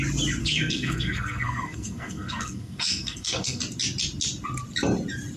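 Sliced onions frying golden-brown in hot oil in an aluminium pot, crackling and sizzling, as a metal spatula scrapes through them. The spatula knocks against the pot a couple of times, about halfway and near the end.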